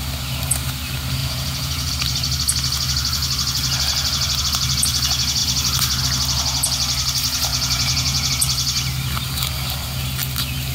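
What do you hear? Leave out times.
Goats tearing and chewing grass close by: faint, scattered crisp ticks over a steady low rumble.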